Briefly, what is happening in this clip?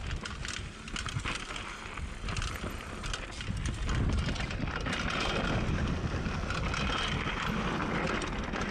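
Mountain bike descending a steep, dry, rocky trail: tyres rolling over loose dirt and rocks, with the bike rattling and knocking over bumps.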